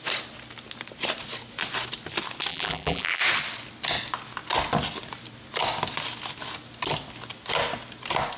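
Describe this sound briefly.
Hands squishing and poking a soft, creamy, fluffy clay slime, making an irregular run of sharp clicks and air-bubble pops as fingers push in and pull out.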